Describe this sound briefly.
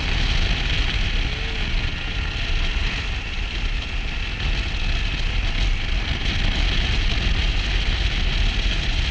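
Motorcycle cruising at roughly 70–80 km/h, its engine running under a steady rush of wind over the microphone.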